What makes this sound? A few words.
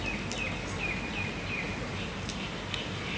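bird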